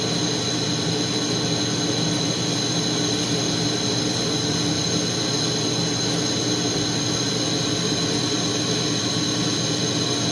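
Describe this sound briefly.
Propane-oxygen glassworking torch burning with a steady hiss, unbroken throughout, with faint steady tones underneath.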